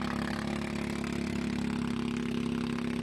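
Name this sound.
engine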